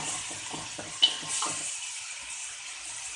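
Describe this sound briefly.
Shallots, green chillies and kepayang seeds sizzling in a metal wok, pushed around and scraped with a wooden spatula.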